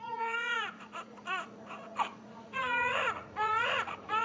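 Newborn baby crying in a string of wails, each rising and then falling in pitch, with short catches of breath between them. A steady low hum runs underneath.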